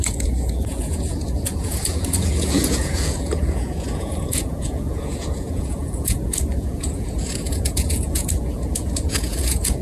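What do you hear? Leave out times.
Knife whittling a small wooden block by hand: short, crisp slicing clicks scattered throughout as the blade pares off shavings.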